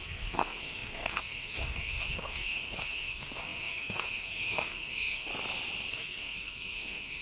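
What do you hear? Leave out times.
A steady chorus of insects forms a continuous high-pitched drone at two pitches.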